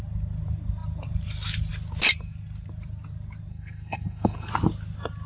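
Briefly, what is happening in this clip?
Pig-tailed macaques handling and eating papaya.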